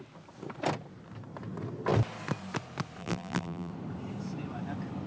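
A car door being opened and shut: a run of sharp clicks and knocks, the loudest about two seconds in, followed by the steady low hum of the car's cabin.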